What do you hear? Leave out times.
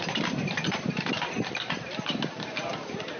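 Shod hooves of a team of draft horses clip-clopping on a paved road as they pull a wagon past.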